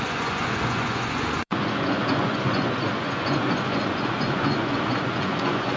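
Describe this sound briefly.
Stone quarry's crushing and conveyor machinery running with a steady, dense mechanical din.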